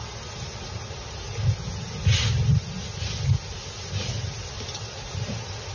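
Heavy, irregular paw thuds and swishing of dry grass as a male lion charges through it. A sharp hiss stands out about two seconds in, with fainter ones after.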